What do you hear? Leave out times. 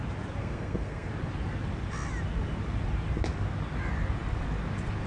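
A few short bird calls over a steady low outdoor rumble.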